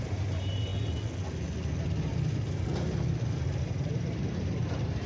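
Steady low rumble of road traffic and running engines, with a faint high tone about half a second in.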